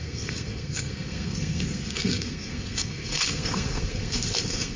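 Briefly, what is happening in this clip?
Hands working loose soil while planting a cashew seedling: soft scraping and crumbling of earth.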